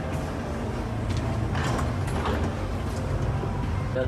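Elevator doors sliding shut, with a knock about two seconds in, over a steady low hum.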